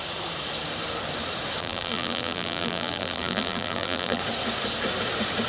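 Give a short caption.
BR Standard Class 9F steam locomotive 92203 'Black Prince' approaching.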